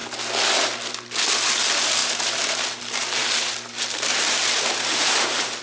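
Brown honeycomb kraft-paper packing wrap and a white inner wrap crumpling and rustling as they are pulled off a glass candle jar. The rustling comes in loud stretches with a brief pause about one and a half seconds in.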